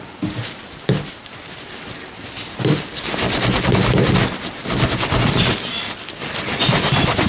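Microfibre cloth rubbed by hand over a freshly silver-plated metal object, wiping it dry after rinsing. The rubbing is faint and irregular and comes in after a nearly silent start with a couple of soft taps.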